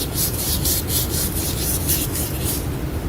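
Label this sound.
paintbrush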